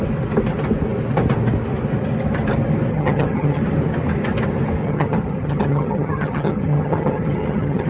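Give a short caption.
Narrow-gauge steam train running, heard from aboard the carriage behind the tender: a steady rolling rumble with irregular sharp clicks of the wheels over the rail joints.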